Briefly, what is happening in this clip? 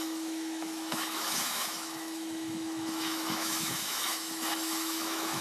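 Vacuum cleaner running through a Guttervac pole and bend, sucking moss and pine-needle debris out of a roof gutter.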